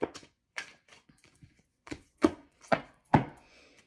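A deck of oracle cards being shuffled and knocked against a table: about a dozen sharp, uneven taps and slaps, the loudest in the second half.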